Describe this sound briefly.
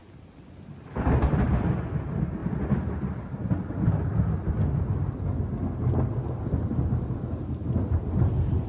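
Rain falling.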